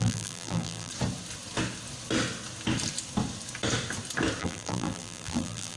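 Ground pork and diced ham sizzling in a nonstick frying pan while a wooden spatula stirs and scrapes through it in repeated strokes, about two a second.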